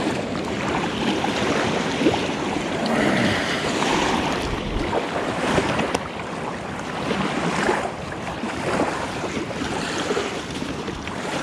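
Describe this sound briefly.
River water lapping and washing onto a sandy shoreline, with wind buffeting the microphone.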